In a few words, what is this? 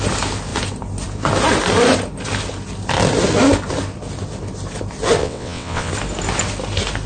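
zipper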